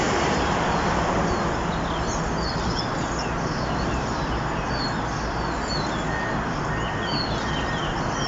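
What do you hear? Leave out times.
Small songbirds chirping faintly, short high calls scattered throughout over a steady outdoor background hum.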